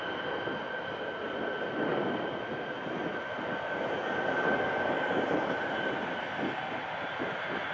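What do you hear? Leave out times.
Airbus A320 jet engines spooling up to takeoff thrust.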